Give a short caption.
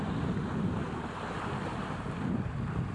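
Water rushing and splashing as a sailboat's bow cuts through the sea, with wind buffeting the microphone.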